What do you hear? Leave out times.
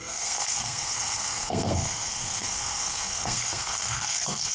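Diced potatoes and onions sizzling steadily in oil in a frying pan.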